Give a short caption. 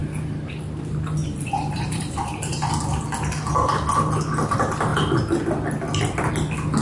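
Eating sounds of a man eating rice by hand: wet chewing and mouth noises, with fingers mixing and scraping rice and curry on a steel plate, over a steady low hum.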